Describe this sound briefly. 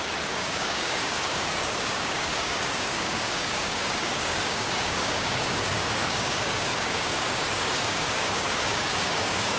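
Heavy rain falling steadily on a forest campsite, an even hiss that grows slightly louder.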